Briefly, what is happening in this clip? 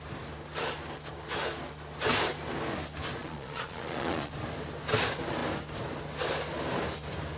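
Carpet extraction cleaning.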